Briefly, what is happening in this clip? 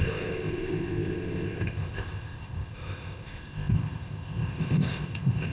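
Handling knocks and clicks inside a parked car's cabin.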